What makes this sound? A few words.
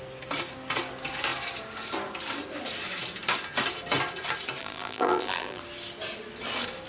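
steel plate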